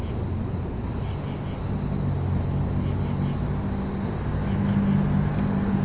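Low, steady electric hum of a Rotem Silverliner V electric multiple-unit train pulling away, swelling slightly partway through. Insects chirp steadily in the background.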